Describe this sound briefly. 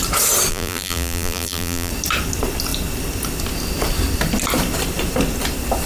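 Close-miked chewing of mouthfuls of spicy chicken masala in gravy, eaten by hand.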